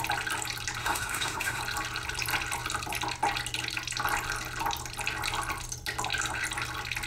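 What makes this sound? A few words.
frying pan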